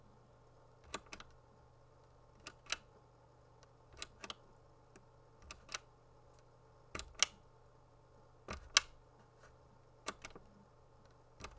Sound effects > Other mechanisms, engines, machines
MECHClik-Blue Snowball Microphone Portable CD G Karaoke Player, Power Button, Press, On, Off Nicholas Judy TDC
A portable CD-G karaoke player power button being pressed on and off.
karaoke-player, portable, press, off, foley, Blue-Snowball, cd-g, button, power, Blue-brand